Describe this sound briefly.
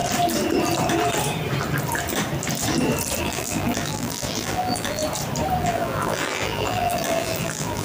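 Soft, wet squishing and smacking as fingers work sticky starchy rice and mashed vegetables on a metal plate, along with the mouth sounds of eating, in many short irregular clicks.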